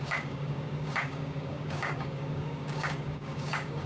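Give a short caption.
Kitchen cooking sounds.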